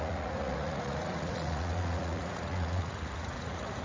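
Steady low hum of an idling car engine.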